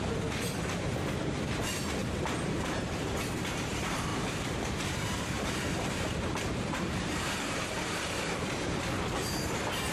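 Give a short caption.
Tank cars of a slow-moving freight train rolling past close by, their steel wheels clacking over the rail joints.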